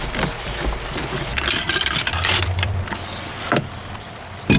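Wicker baskets and a wicker holder of metal and wooden cooking utensils being handled on a wooden counter: scattered light knocks and clatters, the loudest a sharp knock near the end.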